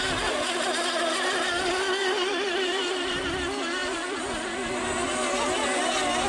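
Radio-controlled scale model racing hydroplanes running flat out on the water. Several small engines sound together as an overlapping whine whose pitch keeps wavering up and down.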